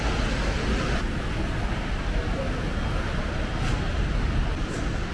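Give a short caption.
Steady low rumble and hiss of a large airport terminal hall's background noise.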